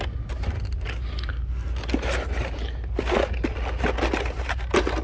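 Carded Hot Wheels cars in plastic blister packs rustling and clicking against each other and the cardboard as a hand flips through them in a cardboard shipping case, with a sharper click about five seconds in. A low steady hum runs underneath.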